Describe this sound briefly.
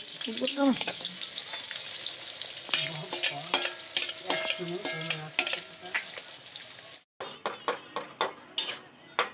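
Sliced onions sizzling as they drop into hot oil in an aluminium kadai, with a spoon scraping them out of a steel bowl.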